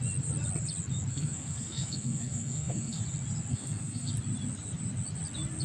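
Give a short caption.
Insects buzzing steadily, high in pitch, with scattered faint bird chirps over a low rumble.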